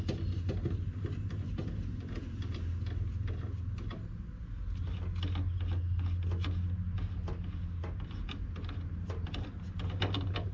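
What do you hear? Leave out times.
Quick repeated ratchet clicks from a service wrench working the service valves of an air-conditioning condenser during a pump-down, with a couple of louder metal knocks, over a steady low hum.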